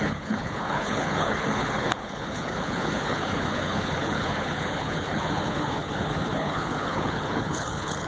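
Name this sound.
machinery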